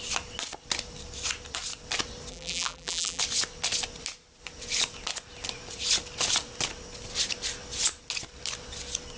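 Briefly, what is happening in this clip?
A deck of Everyday Witch Oracle cards being shuffled by hand: a quick, irregular run of snaps and slaps of card stock.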